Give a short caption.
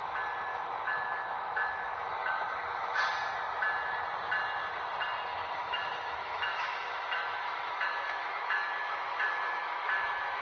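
Model diesel locomotives running on a layout: steady rolling and motor noise.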